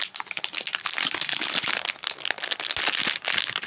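Clear plastic blind-bag wrapper crinkling and crackling in irregular bursts as it is handled and opened by hand to get at the mystery toy inside.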